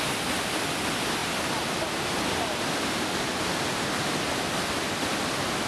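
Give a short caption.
The Rhine Falls, a large river waterfall, with white water pouring over rocks in a loud, steady rush that never breaks or changes.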